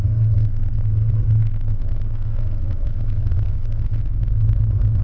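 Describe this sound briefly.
Car driving slowly, heard from inside the cabin: a steady deep rumble of engine and road noise, with a faint engine note that wavers in pitch now and then.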